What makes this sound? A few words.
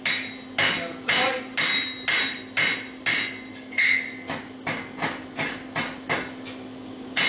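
hammer on anvil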